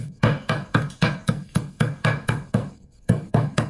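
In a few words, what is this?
cleaver chopping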